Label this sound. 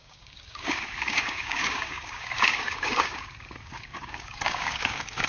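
water splashing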